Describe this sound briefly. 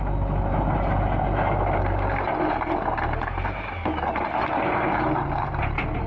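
JCB 3DX backhoe loader's diesel engine working the front loader bucket.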